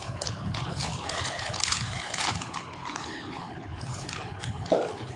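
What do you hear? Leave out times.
Clear plastic packaging bag crinkling and rustling as it is handled and pulled about, in a run of irregular crackles.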